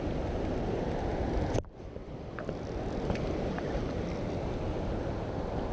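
Steady low rumble of wind on the microphone, broken by a sharp click about two seconds in, after which the rumble briefly drops.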